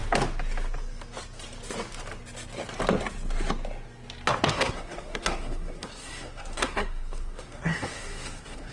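Irregular clatter, knocks and scraping as an AEM cold-air intake's heat shield is pushed and wiggled into place among the plastic parts of a car's engine bay.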